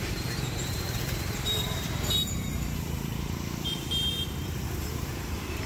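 Motor scooters and motorcycles running past on a city street, a steady low engine-and-traffic rumble, with brief high-pitched toots about one and a half and four seconds in.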